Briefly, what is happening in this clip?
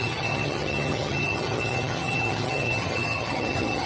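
Cosmec Conquest 715 CNC nesting router running through its unloading cycle.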